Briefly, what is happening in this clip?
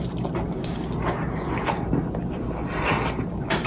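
A person chewing mouthfuls of french fries and bacon cheeseburger, with many irregular wet clicks and smacks of the mouth and an occasional crunch.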